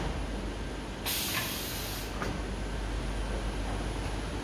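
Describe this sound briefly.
Automatic shrink-wrap packaging machine running steadily, with the pneumatic cylinders of its film-sealing bar venting compressed air in sharp hisses.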